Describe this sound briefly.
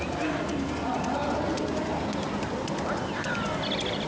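Birds calling.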